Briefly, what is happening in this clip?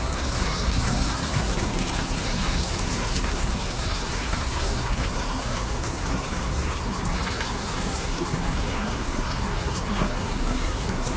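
Thin streams of water trickling and splashing steadily from holes in a bamboo pipe into a stone shrine purification basin (chōzubachi), over a low rumble.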